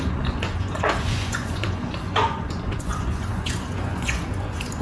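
Close-up eating sounds: wet mouth smacks and sharp clicks about every half second to a second while crispy fried pork knuckle is torn by hand and chewed.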